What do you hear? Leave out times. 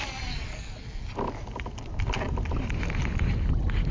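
A kayak on open water: steady low wind rumble on the microphone and water noise.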